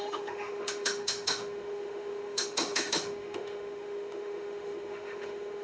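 Two quick runs of four sharp metallic taps, a hammer striking the steel of a combine's shaker assembly. The first run comes about a second in and the second around the middle, with a steady hum underneath.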